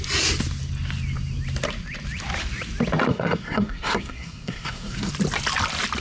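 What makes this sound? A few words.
garden hose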